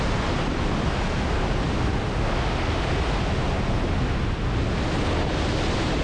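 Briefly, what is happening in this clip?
Surf breaking and washing in around pier pilings, a steady rush of waves and foam, with wind buffeting the microphone.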